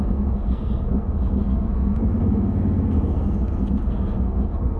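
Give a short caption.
A 1000 cc V-twin ATV engine running steadily at low revs while the quad creeps along.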